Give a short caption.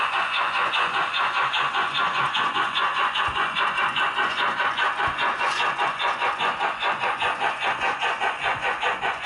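Sound-equipped Roco H0 model of a ČSD class 555.0 steam locomotive running with a goods train.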